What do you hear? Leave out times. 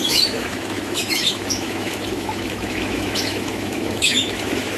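Water splashing and churning from a dense mass of catfish thrashing at the surface of a crowded pond.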